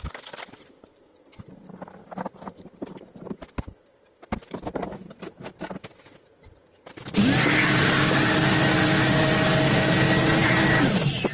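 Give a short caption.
Vacuum cleaner sucking through a ballast-vacuum nozzle, hoovering excess loose model-railway ballast off the track.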